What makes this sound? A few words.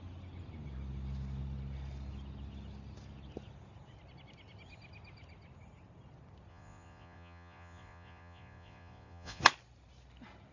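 softball bat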